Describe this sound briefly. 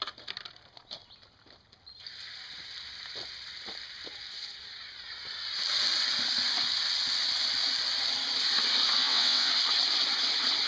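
Fresh water from a garden hose splashing into a plastic bucket of live crayfish, refilling it for a rinse during purging.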